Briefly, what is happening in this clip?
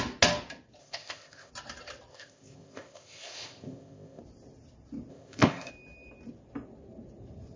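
Air filter element and lid being fitted by hand into a Mercedes 300CD air cleaner housing.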